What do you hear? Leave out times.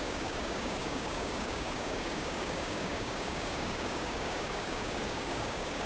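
Steady, even rush of a waterfall and stream.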